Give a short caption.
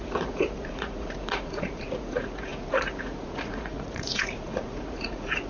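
Close-miked chewing and biting of a battered, cheese-seasoned hot dog dipped in sauce, with irregular wet clicks and crunches.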